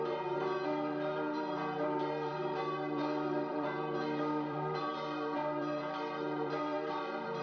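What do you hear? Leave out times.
Church bells of a four-bell tower peal tuned E-flat, G, B-flat and E-flat, cast in 1888 by Rüetschi of Aarau, ringing together in a continuous swinging peal.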